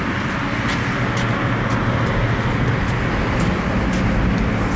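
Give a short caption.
Steady wind rumble and lapping of choppy water against a seawall. Footsteps tick on wet concrete.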